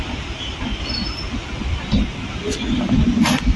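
Red LHB passenger coaches of a departing express rolling past on the station track: a steady rumble of wheels on rail, with a brief high squeal about half a second in and sharp clatters near the end.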